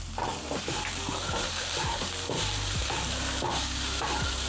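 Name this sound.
stirring food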